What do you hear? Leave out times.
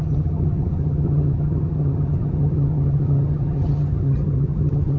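Steady low rumble of a car's engine and tyres heard from inside the cabin while driving along a road.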